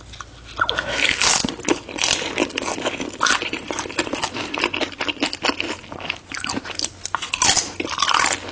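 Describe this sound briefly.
Crunching and chewing of tortilla chips loaded with nacho toppings.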